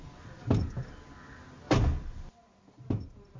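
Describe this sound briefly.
A Tata Nexon's rear car door being shut repeatedly, heard from inside the cabin.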